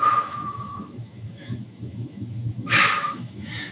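A man breathing audibly while he holds a stretch: two faint exhales about two seconds apart, each with a slight whistle.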